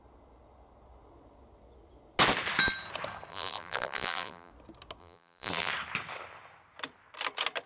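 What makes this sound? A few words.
rifle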